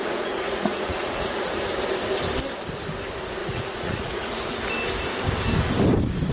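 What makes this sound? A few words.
bees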